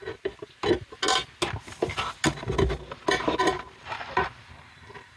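Light clicks and taps from a hand handling things on a kitchen worktop, a quick irregular series that dies away near the end.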